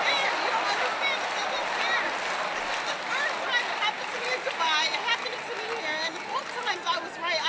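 Tennis arena crowd: many spectators talking and calling out at once, a dense babble of voices with no single speaker standing out.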